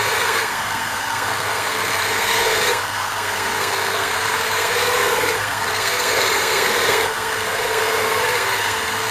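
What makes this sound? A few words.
wood lathe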